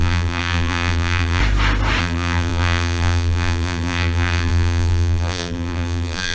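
A cloth wiping a kitchen wall in repeated rubbing strokes, about two to three a second, over a steady low hum. Near the end comes a single sharp knock, the loudest sound.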